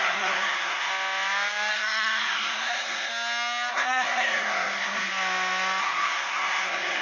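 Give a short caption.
Master Mechanic oscillating multi-tool running steadily, its blade vibrating against the glued edge of a wooden cuckoo clock's bellows.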